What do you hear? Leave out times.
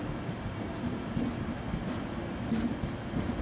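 ÖBB Nightjet sleeping and couchette coaches rolling slowly past along a platform: steady wheel-on-rail rumble with clicks as the wheels cross rail joints and faint high wheel squeals now and then.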